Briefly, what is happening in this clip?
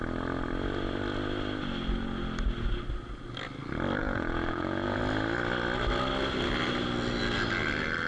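Pit bike's single-cylinder four-stroke engine under race throttle, heard from on board. The pitch climbs and falls over and over through the gears, with sharp drops whenever the throttle is shut for a corner or jump.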